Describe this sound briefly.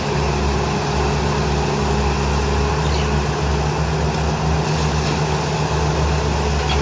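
Sumitomo hydraulic crawler excavator's diesel engine running steadily under working load as it digs and swings.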